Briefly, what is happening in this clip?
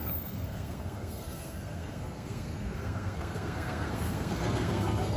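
Double-stack container freight train passing at speed.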